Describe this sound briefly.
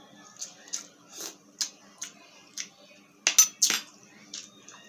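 Close-miked eating sounds from someone eating by hand.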